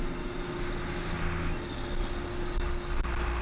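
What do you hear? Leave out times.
John Deere tractor engine running as it pulls a grain cart, over a steady mechanical hum.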